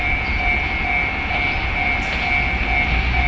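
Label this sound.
crossing bell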